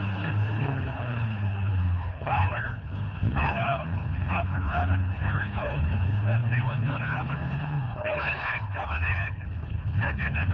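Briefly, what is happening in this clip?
Several demolition derby cars' engines revving, their pitch rising and falling again and again with overlapping throttle blips.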